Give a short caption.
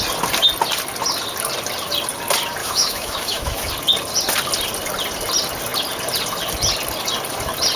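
Water gushing and sloshing in a small garden pond.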